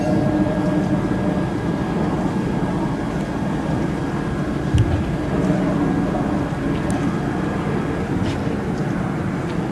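A steady low rumble with a few faint steady tones over it, and a single short thump about four and a half seconds in.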